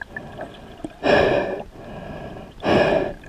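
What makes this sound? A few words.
snorkel breathing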